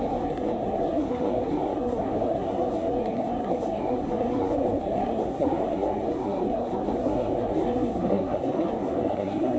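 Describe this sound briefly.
Wind buffeting the microphone of a camera carried on a moving bicycle: a loud, steady low rumble, with a faint steady hum running through it.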